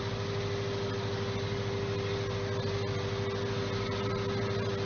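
Tractor engine running steadily, heard from inside the cab while driving along a grass swath, with a steady whine over the low engine note.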